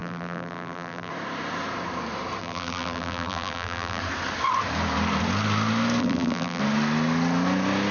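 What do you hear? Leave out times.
Historic rally car engines revving hard through a tight hairpin, the pitch rising and dropping with each throttle lift and gear change.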